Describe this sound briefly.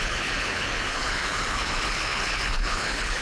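Steady rushing of a rocky hill stream tumbling over stones.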